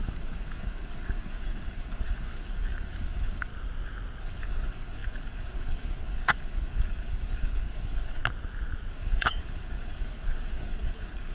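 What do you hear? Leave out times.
Wind and movement noise on a GoPro carried on a walk: a steady low rumble with a faint steady whine above it. A few sharp clicks come through.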